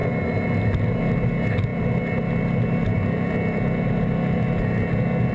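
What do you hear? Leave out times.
Seven Marine 557 supercharged V8 outboard running at high speed, with rushing water and spray.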